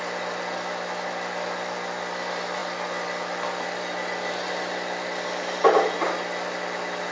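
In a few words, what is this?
mechanical hum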